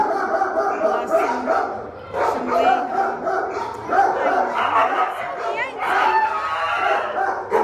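A dog vocalising almost without pause in long, wavering, talk-like whines and howls, broken by two short breaks.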